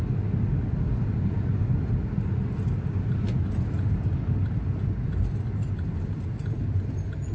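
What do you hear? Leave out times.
Steady low rumble of a car's engine and tyres on the road, heard from inside the cabin while driving.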